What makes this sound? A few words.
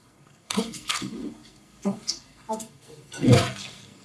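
human voice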